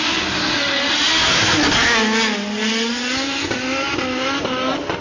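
A racing car passes at speed with its engine at high revs. It is loudest about one and a half seconds in, then the engine note falls and rises again several times as the throttle is pumped.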